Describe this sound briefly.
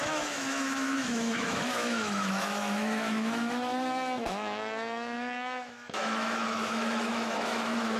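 Turbocharged Renault Clio Kit Car rally engine revving hard under full throttle, its pitch climbing through each gear and dropping at every shift or lift. The sound breaks off abruptly a few times where clips are spliced together.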